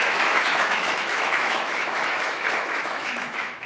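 Audience in a meeting room applauding, the clapping dying away near the end.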